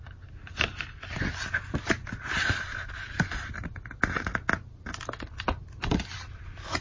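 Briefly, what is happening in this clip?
Pages of a CD booklet being turned and handled.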